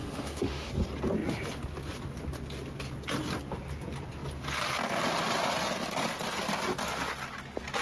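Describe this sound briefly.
Sacked oysters and ice being handled and set down: scattered knocks and clatter.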